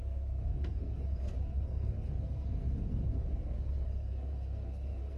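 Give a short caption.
Fishing boat's engine running steadily: a low rumble with a faint steady whine above it and a few light ticks.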